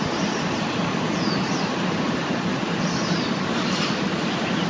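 Birds chirping in short, falling high notes several times, over a steady low background hum.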